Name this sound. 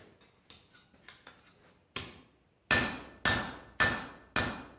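hammer and anvil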